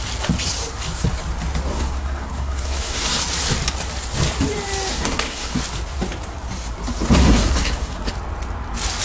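Plastic wrapping and a cardboard box rustling and crinkling as a mannequin is unpacked, with a loud thump about seven and a half seconds in. A low steady hum runs underneath.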